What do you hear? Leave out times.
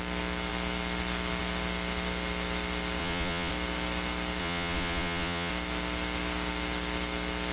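Steady electrical mains hum with its overtones under tape hiss, unchanging throughout; no game or crowd sound comes through.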